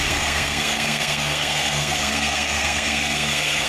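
Electric rotary buffer with a wool pad running at speed 4 against a boat hull, working cleaner wax into the paint: a steady motor hum with a whirring hiss from the spinning pad.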